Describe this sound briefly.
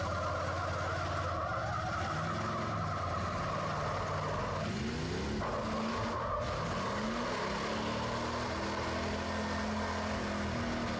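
Lifted mud truck engine running loud through a mud hole.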